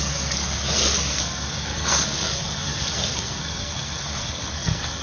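Steady low outdoor rumble with a few soft rustles about a half, one and a half and two seconds in.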